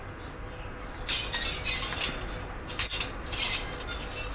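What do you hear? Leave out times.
Scattered sharp clacks and scrapes of a hard object striking and sliding on a tiled floor during an attempt to catch a snake.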